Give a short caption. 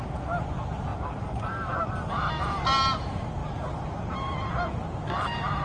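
A flock of geese on the water honking, short calls overlapping again and again.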